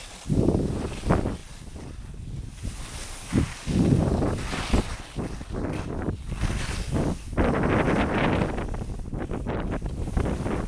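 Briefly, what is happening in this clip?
Wind buffeting the microphone and skis hissing and scraping over packed snow during a downhill run, rising and falling in gusts.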